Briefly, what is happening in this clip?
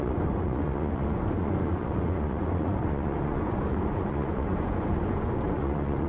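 Steady road and engine noise inside a moving car's cabin, the car cruising along an open highway with an even, unchanging drone.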